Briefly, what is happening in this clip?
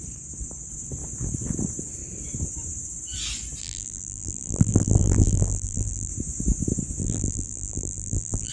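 Steady high-pitched chirring of crickets.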